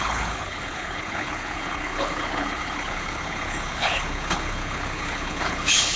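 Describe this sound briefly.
Heavy construction equipment at work.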